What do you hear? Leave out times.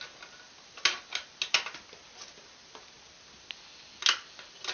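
Plastic Lego Technic parts clicking and clattering as the model and its grey box are handled by hand: a scattered series of sharp clicks.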